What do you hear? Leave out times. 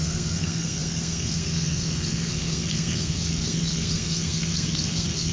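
Steady low mechanical hum over a background of noise.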